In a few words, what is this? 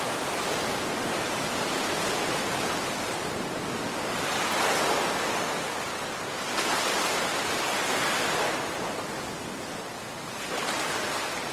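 ocean waves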